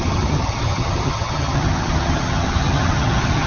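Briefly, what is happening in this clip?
Heavy diesel semi-truck tractor units running as they drive past one after another hauling loaded trailers.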